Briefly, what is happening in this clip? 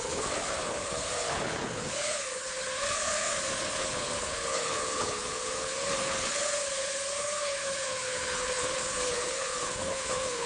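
The four Cobra 2204 2300 KV brushless motors and three-blade 5-inch props of a racing quadcopter, a buzzing whine that rises and falls in pitch with the throttle and dips sharply a few times when the throttle is chopped. It is heard close up from the onboard camera, with air rushing over it.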